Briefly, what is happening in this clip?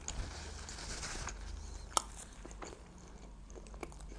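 Close-miked chewing of a bite of chicken shawarma wrap.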